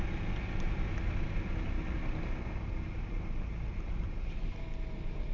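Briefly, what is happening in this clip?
Mercedes-Benz O 405 N city bus idling at a stop.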